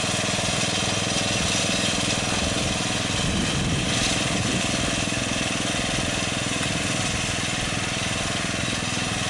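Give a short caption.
Small gasoline engine of a Janick walk-behind wire trencher running steadily.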